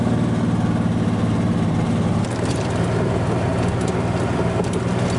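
An engine running steadily at an even pitch. It cuts in abruptly just after the start and stops suddenly shortly before the end.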